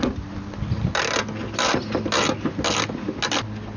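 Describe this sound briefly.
Ratchet wrench with a 10 mm socket undoing a screw in a car's wheel-arch lining.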